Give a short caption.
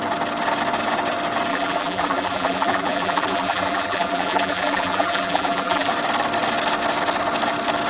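Steady mechanical whirring hum of a small motor, with a few steady tones in it, unchanging throughout.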